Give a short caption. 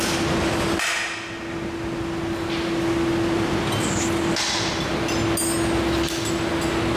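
Steady machine hum carrying one constant tone, with scattered metallic clinks and knocks.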